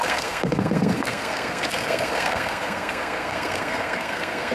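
Kayaks being paddled on a river: water splashing and rushing along the hulls as a steady hiss. A short flurry of sharp knocks and splashes comes about a second in.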